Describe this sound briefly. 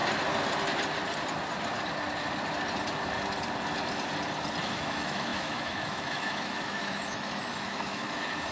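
New Holland T7 tractor towing a McHale round baler as it picks up and bales grass silage: a steady, loud mechanical noise of engine and baler working.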